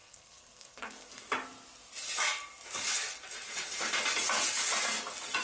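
Glowing charcoal briquettes tipped from a metal chimney starter into a perforated steel charcoal basket: several clattering knocks of coals and metal, then a longer hissing, rattling pour of coals about two and a half to four and a half seconds in, and a few more clinks near the end. Bacon sizzles on the hot steel fire plate underneath.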